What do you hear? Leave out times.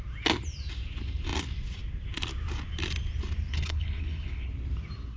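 A pocket knife cutting through a folding stool's mesh fabric seat.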